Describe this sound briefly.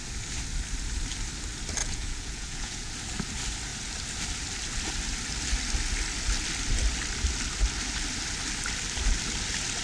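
Steady rushing of a small rocky woodland brook.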